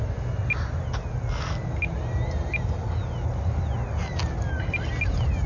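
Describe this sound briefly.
Low rumble of wind on the microphone, with birds calling.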